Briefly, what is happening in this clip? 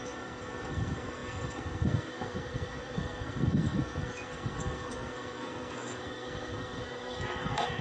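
Milling machine drilling out a stripped intake-manifold bolt hole in an aluminium two-stroke motorcycle cylinder to heli-coil tap-drill size.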